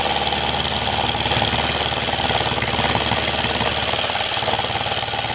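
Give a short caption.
550-watt mini milling machine running under power, its brushed DC motor and geared spindle drive giving a loud, steady whine of several tones as an end mill cuts along the edge of a metal plate.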